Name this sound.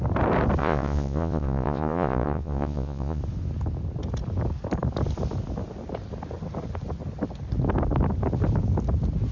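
wind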